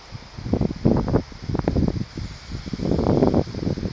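Irregular rustling and crunching in uneven bursts, starting about half a second in, with a few sharp crackles in the middle and a denser stretch near the end.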